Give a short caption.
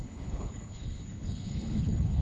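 Wind buffeting the microphone as a steady low rumble, with a few faint high chirps and a thin steady high tone over it.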